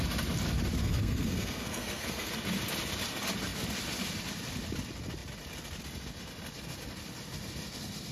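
Jeep Wrangler driving away across a pebble beach: engine running and tyres crunching over the stones, the sound loudest at first and fading steadily as it pulls away.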